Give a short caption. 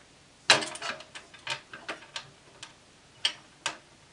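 Sharp metal clicks and taps as a coverstitch binder attachment and its thumbscrews are set into place on the sewing machine bed.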